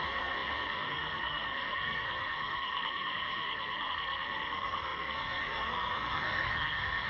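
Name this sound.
whistle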